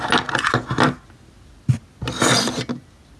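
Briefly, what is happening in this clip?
Metal Wordlock letter-combination padlock being pulled open in the hand.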